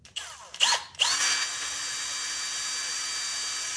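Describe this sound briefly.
Cordless drill boring a pilot hole with a 5/16-inch twist bit through a PVC end cap.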